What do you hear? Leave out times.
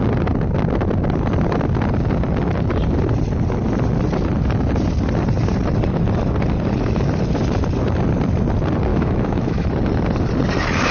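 Steady road rumble and wind noise of a moving car, heard from inside it.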